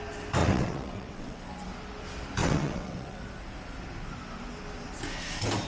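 Three sudden loud thuds, about two seconds apart, each ringing out briefly, over a steady low hum.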